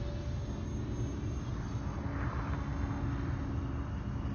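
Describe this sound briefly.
FMS 50 mm electric ducted fan on a model jet whining high in the sky.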